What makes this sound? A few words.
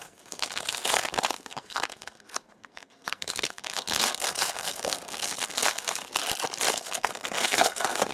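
foil wrapper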